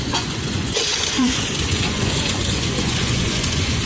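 Sliced carrots and green capsicum sizzling faintly in a steel kadai over a gas burner as they are tipped into the pan, with a couple of sharp clicks about a third of a second and a second in.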